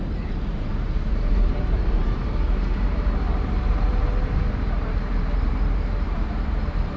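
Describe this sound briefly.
Outdoor street ambience.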